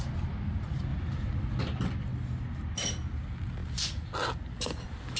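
Steady low hum with scattered light clinks and taps, the sharpest a single clink about three seconds in.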